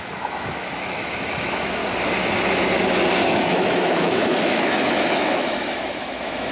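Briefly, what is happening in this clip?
A train passing on the line.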